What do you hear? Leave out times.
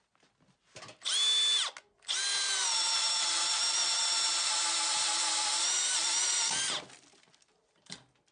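Makita XPH07 brushless cordless hammer drill on speed one, boring a 1-inch self-feeding auger bit into wood.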